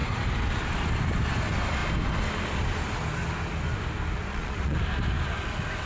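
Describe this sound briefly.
Busy road traffic: a steady rumble of passing cars, buses and motorbikes.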